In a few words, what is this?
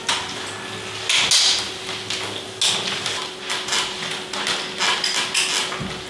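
hands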